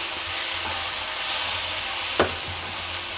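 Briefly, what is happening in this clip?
Masoor dal, tomatoes and chopped vegetables sizzling in oil in a pan while a wooden spatula stirs them.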